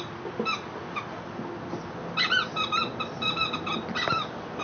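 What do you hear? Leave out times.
A squeaky dog toy squeezed over and over in a boxer's jaws: quick runs of short, high squeaks in four bursts.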